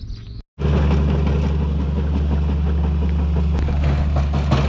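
An engine running steadily, a loud low drone that starts abruptly after a short cut to silence under a second in, with scuffing noise on top.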